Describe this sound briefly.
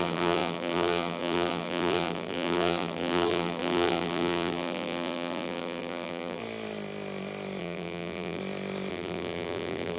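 Toyan Otto FS-L200 two-cylinder four-stroke nitro model engine, freshly started and running.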